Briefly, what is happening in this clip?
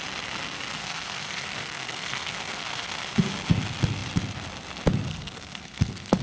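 Chinese firecracker strings going off in a dense, continuous crackle, mixed with the hiss of fountain fireworks.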